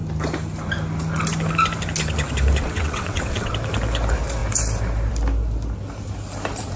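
Small plastic toy wagon rolling over a tiled floor as it is pulled along: a low rumble, strongest from about two and a half seconds in, with scattered light clicks and knocks.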